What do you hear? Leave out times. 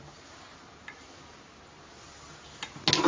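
Handling noise from a small Cat pump and electric motor assembly being turned over and moved on the bench.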